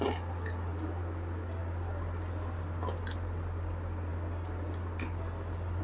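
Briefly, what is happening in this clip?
Close-miked chewing and biting of roast chicken leg meat: wet mouth clicks and squishes.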